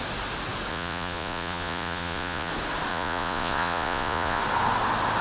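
Steady rushing background noise outdoors with a few faint clicks, swelling a little in the second half.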